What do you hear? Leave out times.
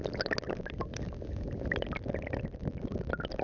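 Water splashing and gurgling close to the microphone as a hand moves in shallow river water, mixed with irregular knocks and rubbing from the camera being handled.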